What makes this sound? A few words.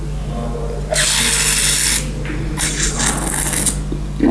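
slurping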